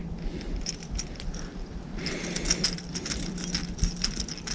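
Light clicks and small rattles of a hollow-body frog lure and fishing line being handled close by while a knot is tied. The clicks come thickest in the second half, over a low steady hum.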